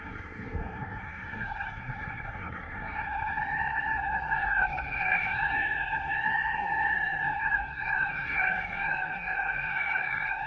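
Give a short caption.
FDNY fire apparatus sirens on an emergency response: a siren wails in repeated short rising steps that each sag back down.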